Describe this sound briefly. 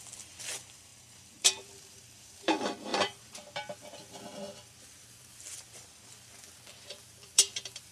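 Cast-iron Dutch ovens and lids being handled.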